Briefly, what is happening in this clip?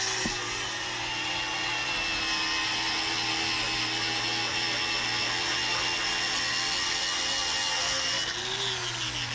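Angle grinder cutting through a link of heavily rusted steel anchor chain.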